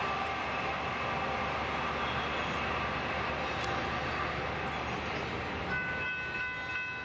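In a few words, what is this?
train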